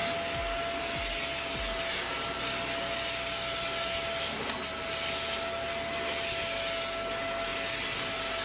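Perysmith Xtreme X10 vacuum cleaner running with its nozzle moved over carpet: a steady rush of air with a high motor whine.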